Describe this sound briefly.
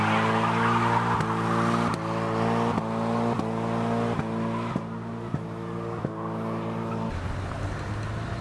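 Modified cars' engines driving off one after another.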